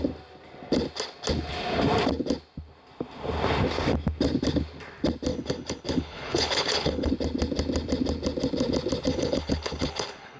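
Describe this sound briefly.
Airsoft guns firing.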